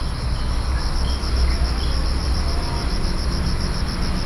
in the Park, Traffic sound, Insects sound, sound of the birds